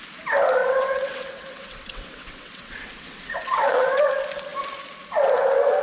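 A hunting hound baying: three long, drawn-out bawls a couple of seconds apart, the voice of a hound trailing a bear's scent track.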